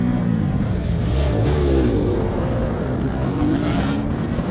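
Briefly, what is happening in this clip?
Off-road motocross motorcycle engine being ridden hard, its pitch rising and falling again and again as the throttle opens and closes through the gears, over a steady rush of noise.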